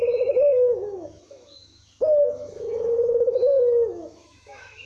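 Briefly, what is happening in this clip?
Puter (Barbary dove) cooing.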